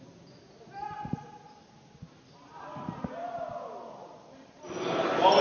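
Basketball bouncing on a hardwood gym floor as it is dribbled: a few separate bounces, with louder voices and court noise building near the end.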